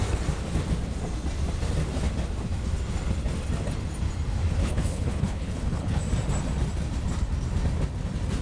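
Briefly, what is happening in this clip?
CSX freight train's boxcars rolling past close by: a steady rumble thick with rapid wheel clicks over the rail joints.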